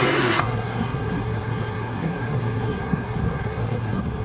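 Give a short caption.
Hürlimann Elite 135 tractor's diesel engine running steadily under load as it pulls a mounted plough through the soil.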